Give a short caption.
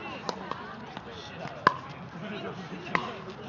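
Pickleball paddles striking plastic balls: sharp pops at irregular intervals.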